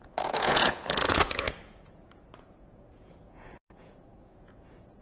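Thin plastic lid of a takeaway bowl being peeled off, a loud crinkling and crackling in the first two seconds, then only a few faint light clicks.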